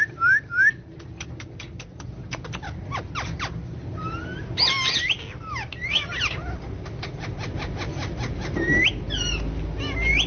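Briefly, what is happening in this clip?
Green ringneck parakeets squawking.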